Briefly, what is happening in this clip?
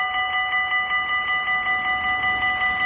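Level-crossing warning bell ringing in a rapid, even pulse, warning of an approaching train.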